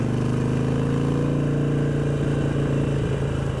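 Harley-Davidson Sportster XL1200's air-cooled V-twin through an aftermarket Vance & Hines exhaust, loud and running at a steady cruising pitch while the bike rides along.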